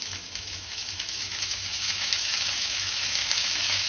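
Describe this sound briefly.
Potato-chip, egg and cheese pancake sizzling in a nonstick frying pan.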